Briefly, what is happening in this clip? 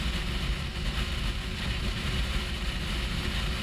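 Steady wind rush on the microphone and road noise from a Kawasaki Ninja H2 cruising at motorway speed, its engine running at a constant pace underneath with no revving.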